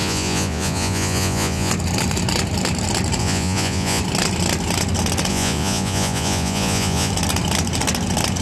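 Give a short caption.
Holden HQ Monaro's 632 cubic-inch big-block Chevrolet V8 idling loudly and steadily at the drag strip start line, with no hard revving.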